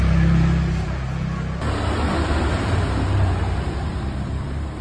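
Steady low rumble of a motor vehicle engine or passing road traffic, with a sound cut about two seconds in.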